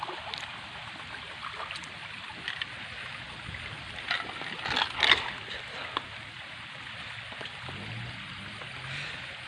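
Water sloshing and splashing around a person wading through shallow water, with a few sharper splashes about four to five seconds in.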